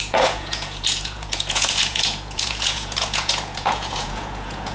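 Packaging rustling and crinkling in irregular crackles and clicks as makeup brushes are handled, with a louder crackle near the start; it dies away about a second before the end.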